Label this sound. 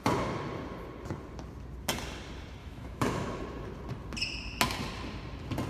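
badminton racket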